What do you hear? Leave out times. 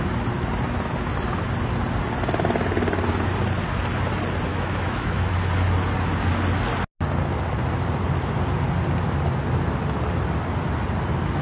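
Helicopter droning steadily at a distance, a low hum under a steady hiss of background noise.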